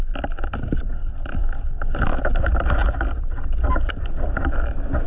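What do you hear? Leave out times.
Underwater sound heard through a camera housing: a steady muffled rumble of moving water with many small clicks and knocks and some bubbling as a spearfisher moves against the rock.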